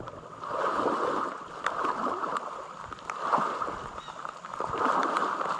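Water splashing and sloshing around a person's legs as he wades through thigh-deep river water, coming in repeated swells.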